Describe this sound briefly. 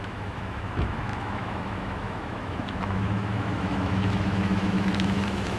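Lifted Chevrolet Silverado pickup driving slowly toward the camera.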